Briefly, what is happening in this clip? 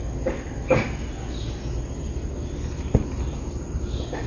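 A steady high-pitched insect drone, with a few scattered soft knocks and taps.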